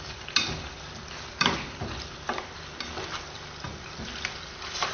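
Chicken wings sizzling in a frying pan as they are turned over with a slotted spatula, with scattered scrapes and knocks of the spatula against the pan.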